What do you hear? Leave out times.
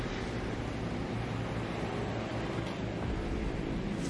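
Steady, loud motor-vehicle rumble with a broad hiss over it.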